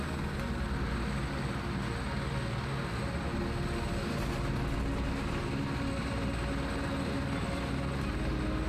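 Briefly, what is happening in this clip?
Airbus AS355 twin-engine helicopters running with their main rotors turning: a loud, steady rotor and turbine noise with a thin high whine over it.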